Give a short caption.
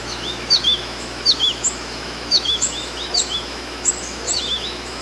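Steady outdoor hiss.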